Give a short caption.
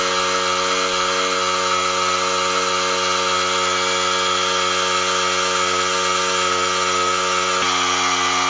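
Briggs & Stratton portable electric air compressor running steadily, its motor and pump filling the tank, powered through an inverter from a 48 V lithium battery.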